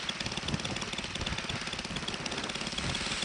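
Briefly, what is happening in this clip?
Paramotor engine idling steadily, close up, just before a forward launch.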